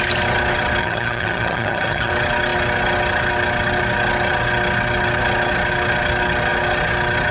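Eco Rinse machine's pump motor running steadily, a constant hum with a fixed pitch.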